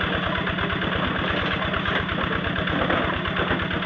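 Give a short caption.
An engine running steadily at an even speed, a constant hum with fast, even pulsing, with a few light clicks over it.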